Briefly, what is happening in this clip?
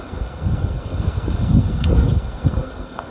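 Honeybees buzzing steadily around open hives, a low hum.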